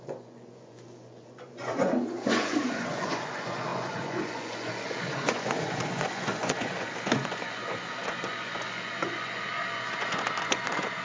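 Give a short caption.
Water rushing in a small bathroom.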